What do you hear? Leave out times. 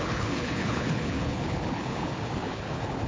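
1950s Marx toy electric trains running on three-rail tubular track: a steady motor whir and wheel clatter on the metal rails.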